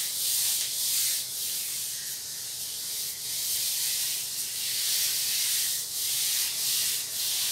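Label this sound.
chalkboard eraser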